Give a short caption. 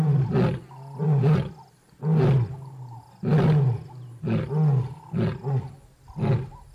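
Lioness roaring in a long bout.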